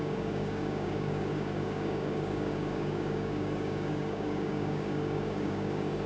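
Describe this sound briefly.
Samsung microwave oven running, a steady hum as it heats a raw egg in its shell.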